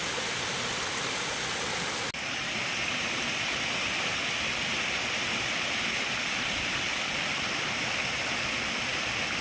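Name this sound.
waterfall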